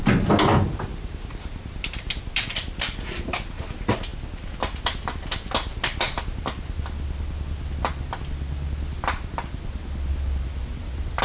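Irregular clicks and metallic clinks of hand tools being handled during engine work, loudest in a short clatter at the start, then scattered single clicks with a faint low hum in the background for a few seconds.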